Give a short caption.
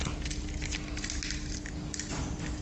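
Small plastic clicks and taps as toy truck parts are handled and pressed together: scattered clicks.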